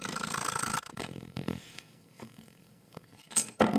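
Metal scraping and rasping for about a second, from a countershaft bearing being worked into a gearbox case with a hand tool. It stops abruptly. Near the end come a few sharp metallic clicks and knocks.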